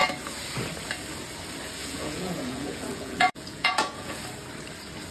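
Mutton sizzling in a large aluminium pot as a long steel ladle stirs it. The ladle clanks against the pot right at the start and twice more about three and a half to four seconds in.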